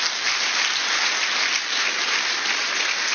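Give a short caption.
Audience applauding.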